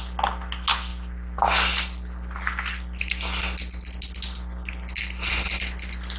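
Dice, a d8 and a d4, rolled into a hexagonal dice tray: a few separate clicks, then a quick run of rattling clicks as they tumble, and one sharp knock near the end.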